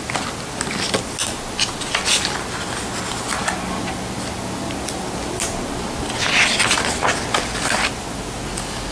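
Sticker sheets and paper being handled on a desk: scattered light clicks and rustles, with a denser patch of crinkling about two-thirds of the way through.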